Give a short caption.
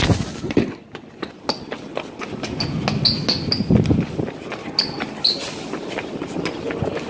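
Cardboard boxes being bumped and shifted.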